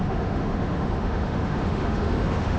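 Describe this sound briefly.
Car engine running slowly as the car creeps forward on asphalt.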